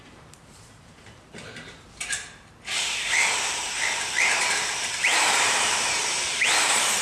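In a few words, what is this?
power drill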